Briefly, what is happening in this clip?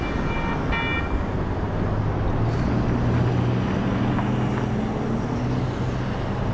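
Road traffic moving steadily past the crossing, with vehicles rumbling by one after another.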